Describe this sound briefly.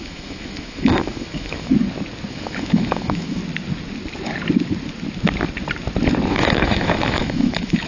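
Muffled underwater sound picked up through a camera's waterproof housing.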